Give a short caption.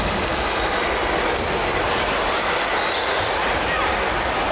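Busy badminton hall ambience: a steady, echoing din of play and distant voices, scattered with many sharp shuttlecock hits and a few short high squeaks.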